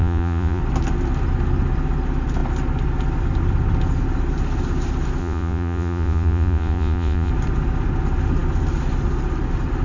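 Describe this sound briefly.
Fishing boat's engine running steadily, with scattered faint clicks over it.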